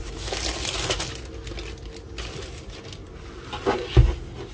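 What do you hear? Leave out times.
Clear plastic sleeve crinkling and rustling as hands work a rolled diamond-painting canvas out of it and unroll it.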